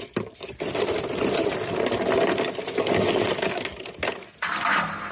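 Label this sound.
twigs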